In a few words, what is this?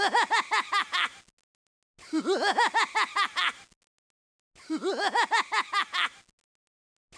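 laughter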